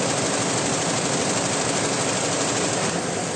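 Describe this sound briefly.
Multi-head computerised embroidery machine running, its row of needle heads stitching with a fast, steady mechanical clatter.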